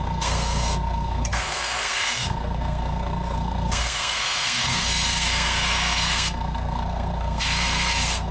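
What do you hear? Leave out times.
Airbrush spraying paint in on-and-off bursts of hissing air as the trigger is pressed and released.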